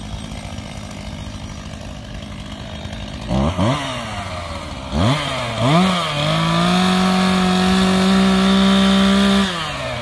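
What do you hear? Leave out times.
STIHL MS 251 chainsaw's two-stroke engine idling.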